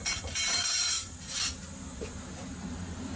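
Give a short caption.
Metal clanking and scraping of a squirrel-cage blower wheel being worked loose and pulled out of a sheet-metal air-conditioner fan housing.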